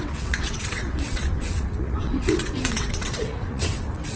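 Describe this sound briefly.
Rust-Oleum camo aerosol spray paint can hissing in many short repeated bursts as a base coat is sprayed on, with a few sharp clicks in between.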